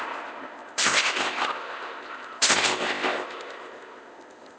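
Two shots from a Baikal MP-153 semi-automatic 12-gauge shotgun, about a second and a half apart, each followed by a long echo that fades out slowly.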